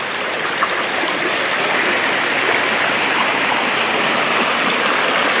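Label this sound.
stream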